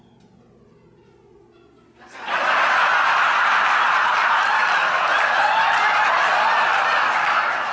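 A large audience breaks into loud laughter about two seconds in and keeps laughing.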